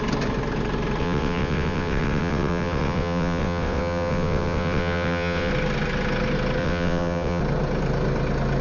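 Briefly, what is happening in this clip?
Branson compact tractor's diesel engine running steadily as the tractor drives.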